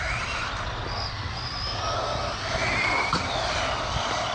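Wltoys 144010 RC buggy's electric motor whining as it is driven around the circuit, its pitch rising and falling with the throttle. One sharp click about three and a half seconds in.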